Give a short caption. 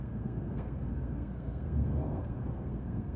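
Steady running noise of an N700 series Shinkansen heard inside the passenger cabin: a continuous low rumble from the wheels and running gear.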